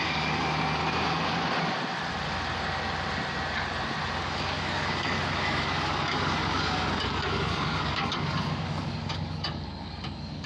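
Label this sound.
truck engine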